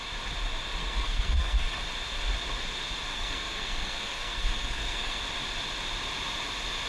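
Steady rushing of whitewater river rapids, with a few low bumps around one and a half seconds in.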